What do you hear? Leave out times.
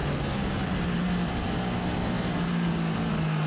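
Sodikart RX250 rental kart engine heard on board at racing pace.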